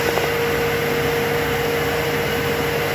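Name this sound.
machinery hum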